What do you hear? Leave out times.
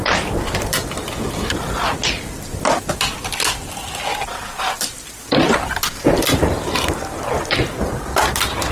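Fingerboard rolling on a stone countertop and wooden ledge, a steady low rumble from its small wheels broken by many sharp clacks of the deck popping and landing.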